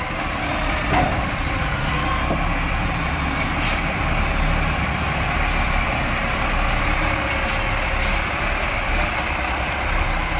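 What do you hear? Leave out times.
McNeilus front-loading garbage truck working: the diesel engine runs and revs while the hydraulic arms whine, the pitch rising and falling as the forks lift the dumpster over the cab and lower it again. Loud metal bangs and clunks come from the dumpster and arms.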